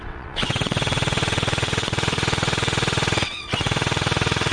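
Airsoft electric rifle (SIG Sauer ProForce MCX Virtus AEG) firing full auto in two long bursts, the first about three seconds, the second about a second after a short break, a fast even clatter of shots with a high whine running under it.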